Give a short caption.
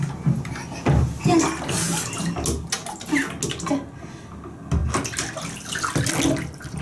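Bathwater splashing and sloshing in a shallow bathtub as a toddler moves about in it, with irregular knocks of plastic bath toys.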